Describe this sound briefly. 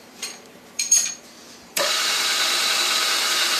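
A few light metal clinks while an 8 mm end mill is fitted.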